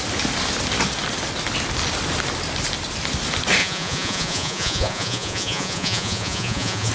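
Steady rain falling, with many individual drops ticking close by; one drop lands louder about three and a half seconds in.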